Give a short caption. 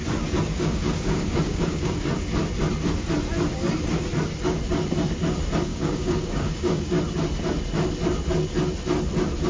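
Cab of a 1916 Baldwin steam locomotive running under way: a steady rhythmic exhaust beat with steam hissing.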